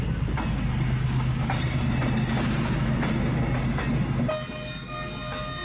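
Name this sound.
diesel train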